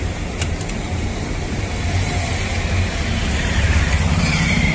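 Motor-vehicle engine idling steadily, a low rumble that grows a little louder about three and a half seconds in.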